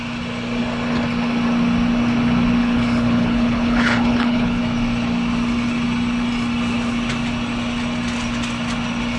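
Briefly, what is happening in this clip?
Old drilling machine running with a steady hum while drilling and counterboring rivet holes in a clutch lining.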